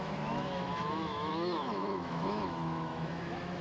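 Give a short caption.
Radio-controlled model speedboat engine buzzing.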